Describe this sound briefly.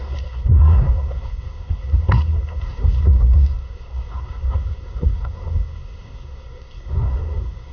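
A kayak drifting on choppy water: a steady low rumble of wind on the microphone, with water lapping at the hull and a handful of knocks on the kayak.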